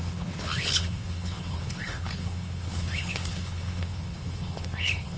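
Four short rising animal calls, about a second or more apart, the first the loudest, over a steady low hum.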